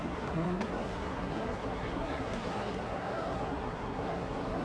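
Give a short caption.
River water rushing steadily through a shallow riffle, the current high and murky after rain.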